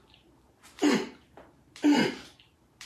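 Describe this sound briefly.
A man breathing hard through a set of deep push-ups on push-up bars.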